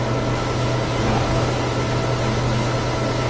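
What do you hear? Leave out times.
Steady mechanical hum of industrial machinery running.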